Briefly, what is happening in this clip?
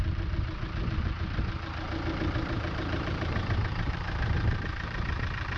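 Land Rover Defender's engine running steadily as the 4x4 drives a dirt track.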